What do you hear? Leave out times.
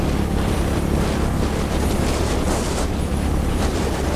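Motorcycle cruising at highway speed: steady wind rush over the helmet microphone with the engine running underneath.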